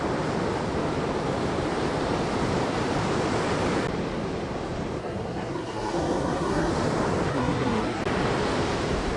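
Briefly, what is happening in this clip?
Ocean waves breaking in a shorebreak, a continuous wash of surf that swells and eases, with wind buffeting the microphone.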